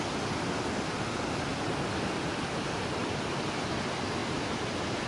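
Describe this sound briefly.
A waterfall rushing steadily: a dense, loud hiss of falling and churning water.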